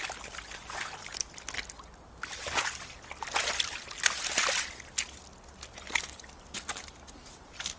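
Tall leather boots squelching through wet clay mud and splashing in shallow puddle water, an uneven run of steps that is busiest in the middle.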